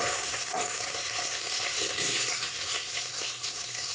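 Sliced onions sizzling in hot oil in a kadai, stirred with a metal spoon that clicks sharply against the pan twice within the first second and scrapes it once about two seconds in. The sizzle then continues steadily on its own.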